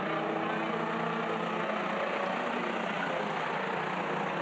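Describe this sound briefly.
A pack of short-track pickup race trucks running at speed on the oval, their engines blending into one steady, loud drone of several pitches at once.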